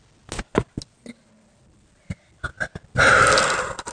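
Phone microphone handling noise: scattered clicks and knocks as the phone is moved against fleece fabric, with a sharper knock about half a second in, then about a second of loud rustling noise near the end.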